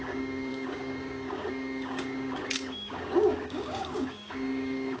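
3D printer running, its stepper motors whining in steady tones that stop and start in short runs as the head moves. Partway through the pitch slides up and down a few times, and it cuts off abruptly near the end.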